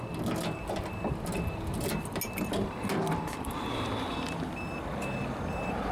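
Small clicks of a key working a vehicle door lock, then a clunk as the door opens, followed by a short high warning beep that repeats about twice a second.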